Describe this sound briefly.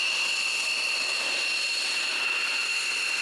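F-16 fighter's jet engine running on the ground: a loud, steady high-pitched whine over a rushing roar.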